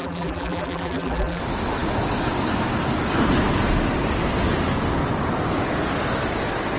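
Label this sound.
ocean waves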